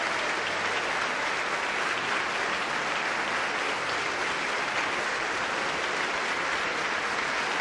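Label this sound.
audience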